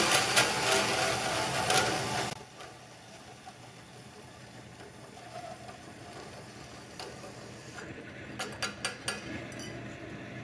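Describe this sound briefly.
Vertical bandsaw cutting a thin-wall stainless steel exhaust bend.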